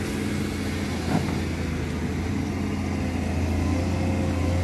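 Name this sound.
excavator engine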